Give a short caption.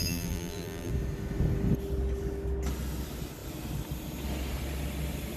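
Renfe Series 450 double-deck electric commuter train rolling slowly into a station.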